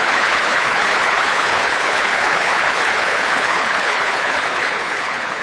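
A large seated audience applauding, a dense steady clapping that fades near the end.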